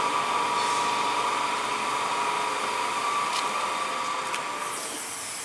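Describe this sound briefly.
WashTec Combiwash car wash dryer blowers running with a steady, loud whine.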